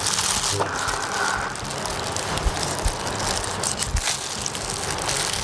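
Steady rushing noise with a few soft knocks of a kitchen knife on a plastic cutting board as it cuts through a mackerel steak. The rushing stops abruptly near the end.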